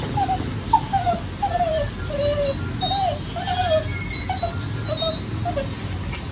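Indian Spitz dog whimpering: a steady string of short, high whines, each rising then falling, about one and a half a second. It is the excited whining of a dog that thinks it is being taken out for a walk as its collar goes on.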